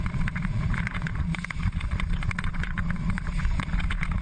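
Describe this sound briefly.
A flat-nose school bus's engine running loud and steady as heard from inside the cab while it races, its low drone shifting in pitch now and then, over a constant rattle of the bus body.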